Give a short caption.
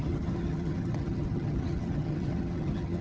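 Steady loud rumble inside a Boeing 737-800's cabin as the airliner comes in to land: engine and airflow noise, strongest in the low range, holding level without a sharp bang or a clear rise or fall.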